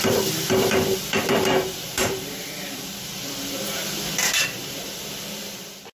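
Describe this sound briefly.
Chopped vegetables sizzling in a nonstick frying pan as they are stirred.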